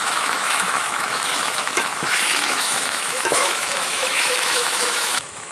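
Onions and ginger-garlic paste sizzling in hot oil in a metal pot as a metal spatula stirs them, with a few light scrapes of the spatula. The sizzle drops sharply near the end.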